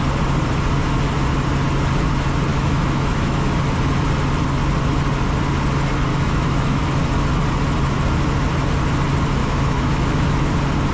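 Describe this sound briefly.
Helicopter in steady flight: constant turbine and rotor noise with a strong, steady low drone that doesn't change.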